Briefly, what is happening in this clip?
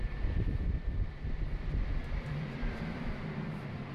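Versatile DeltaTrack 570 tractor's engine running steadily under load, heard from inside the cab as it pulls a grain cart across the field.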